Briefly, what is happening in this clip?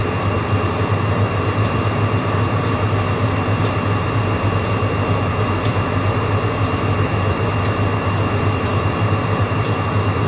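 Steady machine hum: a low drone with a faint high whine over it, unchanging throughout.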